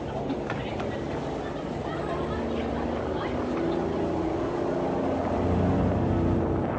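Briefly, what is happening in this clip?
Diesel engine of a steel cargo barge running steadily under way at close range, its low drone stepping slightly in pitch, over the churn of its propeller wash.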